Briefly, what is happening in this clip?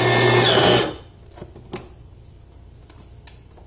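Electric mini food chopper running at full speed, grinding the cooked chicken and chana dal shami kabab mixture into a paste.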